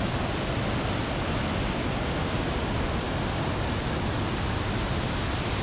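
Waterfall in full, rain-fed flow, water falling hard down a rock face onto rocks and a pool: a loud, steady roar.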